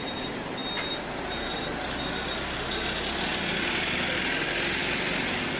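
Vehicle engine running steadily, with a high-pitched beep repeating in short broken pulses through the first half.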